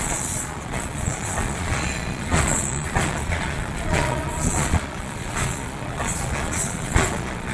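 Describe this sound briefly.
Covered bogie goods wagons of a long Indian Railways freight train rolling past, their wheels knocking over rail joints in a steady, continuous clatter over a heavy rumble.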